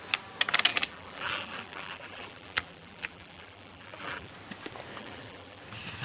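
Small hard plastic clicks of camera buttons and a settings dial being worked: a couple of single clicks, a quick run of about eight clicks about half a second in, then two more single clicks around two and a half seconds in.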